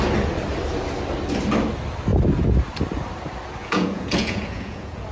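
Mitsubishi lift doors opening as the car arrives at a floor: a sliding rush at first, then heavy clunks about two and a half seconds in and two sharp clicks a second later, over the steady hum of the car.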